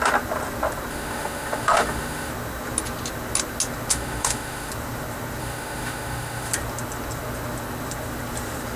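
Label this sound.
hand work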